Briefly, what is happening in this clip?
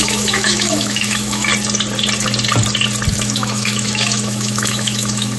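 Breaded chicken strips deep-frying in oil at medium heat in an enamelled cast-iron Dutch oven, a steady crackling sizzle.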